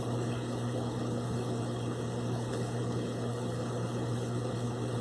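Steady electric hum from the sewing machine's motor left running while the needle is idle. Only a couple of faint ticks break it.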